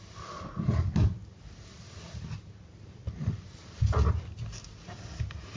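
Light handling noises on a tabletop: a few soft knocks as an aerosol shaving-foam can and other slime supplies are picked up and set down, with a sharp click about a second in and a heavier thud about four seconds in.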